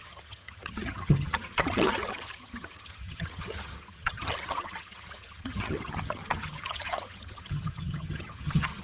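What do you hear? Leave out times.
Canoe paddle strokes dipping and splashing in the water at an uneven pace, with some wind on the microphone.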